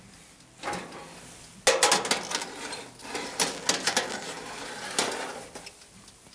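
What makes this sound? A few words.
cookware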